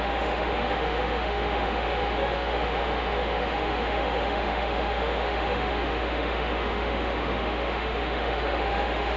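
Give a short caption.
Computer cooling fans, including the Sapphire RX 570 graphics card's single fan, running steadily as the test rig boots: a constant rushing noise with one steady tone through it and a low hum underneath.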